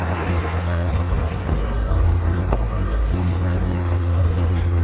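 Low, steady drone of a distant Komatsu hydraulic excavator's diesel engine, with insects trilling steadily at a high pitch over it.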